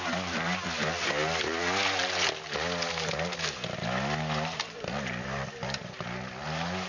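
Trials motorcycle engine revving up and down in short throttle blips as the bike climbs a rocky, wet section, the pitch rising and falling about once a second.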